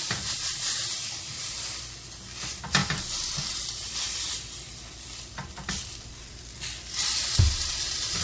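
Fish frying in a hot nonstick pan, a steady sizzle. Kitchen tongs scrape and knock against the pan as they pry at fish pieces that are breaking apart, with several sharp knocks that are loudest near the end.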